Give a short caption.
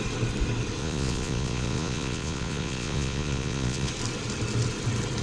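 Fish sizzling on an outdoor grill under a steady low rumble, with a few sharp knocks.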